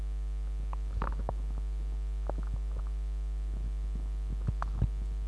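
Steady electrical mains hum from the hall's sound system with a low buzz and overtones, broken by scattered clicks and knocks as wired microphones and their cables are handled.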